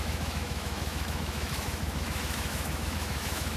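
Mud Buddy HDR 40 EFI surface-drive mud motor running steadily, a low, even drone under a steady hiss.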